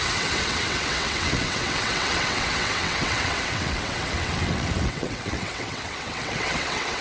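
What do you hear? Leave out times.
Hurricane rain pouring steadily on roofs and ground.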